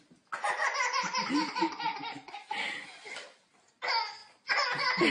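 Baby laughing in two long fits, the first starting about half a second in and the second about four seconds in.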